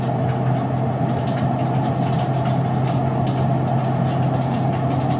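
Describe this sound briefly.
Steady low background hum, with faint taps of a plastic stylus on a PDA touchscreen now and then.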